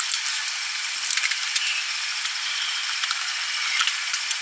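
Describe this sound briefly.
Workbench handling sounds played back at high speed: a scatter of quick, high-pitched clicks and knocks from wooden blocks and tools being moved, with short chirping squeaks over a steady hiss.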